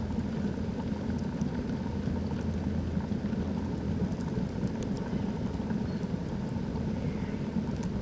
Sound effects > Objects / House appliances
Sopa de frijoles El Salvador
Sound of a pot in a kitchen cooking beans. Captured with a Zoom H5 in Ecoparque El Espino, close to San Salvador, El Salvador.
beans, cooking, el-salvador, field-recording, food, kitchen, san-salvador